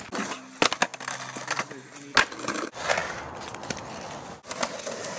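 Skateboard on concrete: wheels rolling with a rough hiss, broken by sharp board clacks and slams, with hard impacts at the start, about half a second in and about two seconds in.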